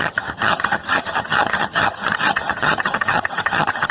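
Hand pole pruning saw (curved blade on a telescopic pole) sawing through a branch at the trunk, in quick, repeated rasping strokes.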